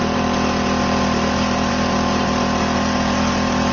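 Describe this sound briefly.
Small single-cylinder Briggs & Stratton engine on a log splitter, catching and running.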